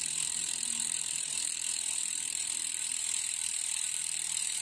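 Rear freehub of a Pacific Primum 7.0's carbon wheelset clicking in a fast, continuous, high-pitched ratchet buzz as the wheel coasts freely: the pawls' 'cricket' sound, very loud.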